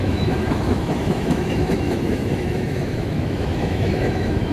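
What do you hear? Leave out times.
Freight cars of a slow-moving manifest train rolling past: a steady rumble of steel wheels on rail with clickety-clack over the joints and faint high wheel squeal at times.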